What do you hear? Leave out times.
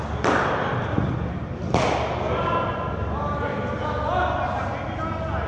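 Cricket balls knocking off bats, the artificial-turf pitch and the netting in indoor practice nets.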